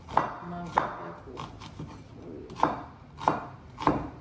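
Cleaver chopping red onion on a wooden cutting board: a steady run of sharp knocks, just under two a second.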